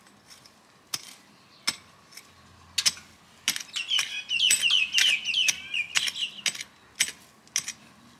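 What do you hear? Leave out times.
A hand trowel digging into garden soil, with sharp clicks and scrapes as the blade strikes the earth.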